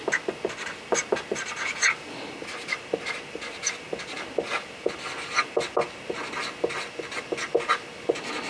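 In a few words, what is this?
marker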